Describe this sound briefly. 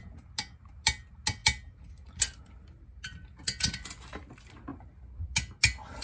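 Ratcheting torque wrench clicking in short irregular runs as the cylinder nuts are tightened down on the studs, with single sharp clicks between them.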